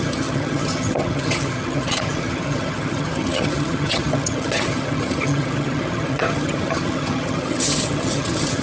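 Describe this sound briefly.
Hand mixing a ground ham, egg and breadcrumb croqueta mixture in a plastic bowl: quiet squishing with a few light, sharp clicks scattered through it.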